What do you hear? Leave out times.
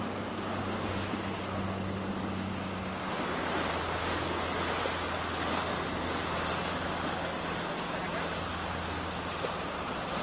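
Motorboat engines humming as boats run through choppy water, with waves and wind noise over them.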